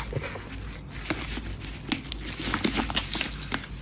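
A black leather flap handbag being handled: scattered soft taps, clicks and rustles as hands touch it and lift it by its tissue-wrapped handle.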